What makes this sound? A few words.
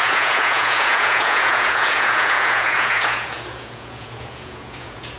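applause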